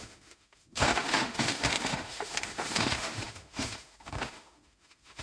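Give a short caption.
Paper rustling and crinkling as a glossy magazine is handled and its pages are opened and turned.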